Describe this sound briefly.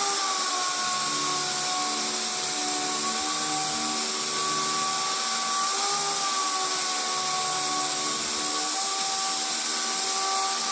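Air-hose-fed random orbital sander running steadily with a 3000-grit foam disc, wet sanding the painted clear coat of a car hood. It gives a steady whine over a high hiss, and the whine dips slightly in pitch now and then as the pad is pressed against the panel.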